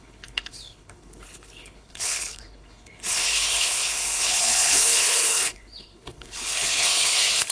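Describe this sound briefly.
Electric drill-driver running in the new bolts on a water pump's housing flange.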